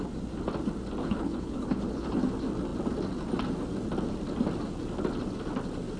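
Empty gondola freight cars rolling along the rails, a low even rolling noise with scattered faint clicks from the wheels.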